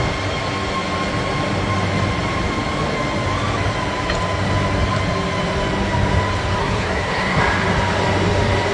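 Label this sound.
workshop machinery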